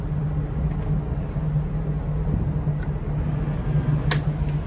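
Gasoline inboard engine of a Meridian 341 motor yacht idling at the dock, a steady low hum. A single sharp click about four seconds in.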